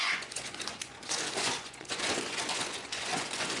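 Plastic bag crinkling as the model kit sprues packed in it are handled, loudest in a brief burst just after the start, then an irregular rustle.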